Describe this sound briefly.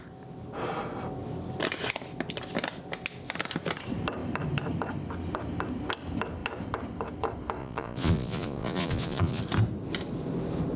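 A utensil scraping and clicking rapidly against a glass mixing bowl as cake batter is mixed.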